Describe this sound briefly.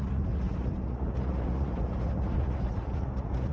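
Volvo VNL semi-truck at highway speed, about 100 km/h, heard from outside the cab: loud, steady rumble of wind, tyres and engine.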